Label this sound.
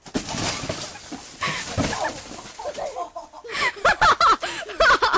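styrofoam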